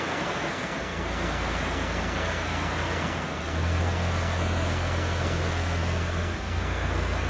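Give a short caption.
Narrowboat's diesel engine running with a low, steady hum as the boat moves into a lock, over a steady rushing noise.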